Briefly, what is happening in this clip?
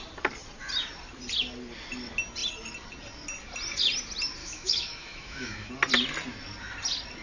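Small birds chirping over and over in short, quick falling chirps.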